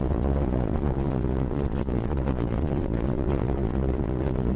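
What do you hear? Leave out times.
Porsche 718 Boxster GTS at track speed: heavy wind rush on the onboard microphone.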